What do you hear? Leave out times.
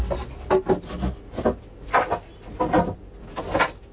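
Wooden shelf brackets being fixed to a wall and timber boards handled: a busy run of knocks, clacks and rubbing of wood.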